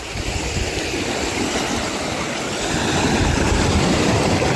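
Surf washing on the shore mixed with wind buffeting the microphone, a steady rushing noise that grows louder about three seconds in.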